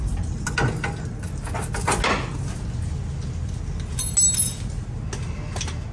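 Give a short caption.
Irregular metallic clicks and clinks of a wrench on the fittings of an old rear brake line as it is loosened and worked free.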